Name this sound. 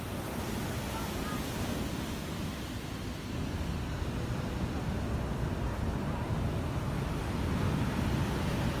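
ocean waves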